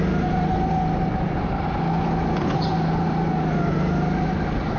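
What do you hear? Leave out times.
Racing kart's motor running hard, a continuous tone whose pitch rises and falls as the kart speeds up and slows for the corners.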